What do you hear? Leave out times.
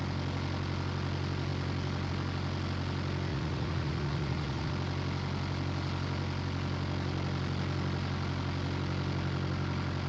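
Boat engine running steadily: an even, low drone with several steady tones, unchanging in pitch and level.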